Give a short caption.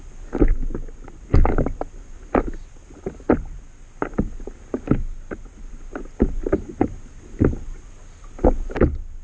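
Small waves slapping against the hull of an inflatable Itiwit stand-up paddle board.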